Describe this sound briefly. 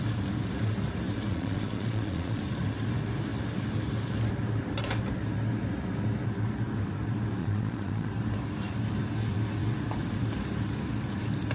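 Marinated chicken breast pieces sizzling steadily in oil in a nonstick frying pan.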